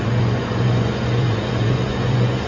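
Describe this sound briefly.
Steady motor hum of a rolled-ice-cream cold plate's refrigeration compressor.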